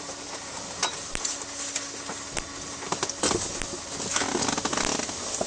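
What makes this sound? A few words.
clicks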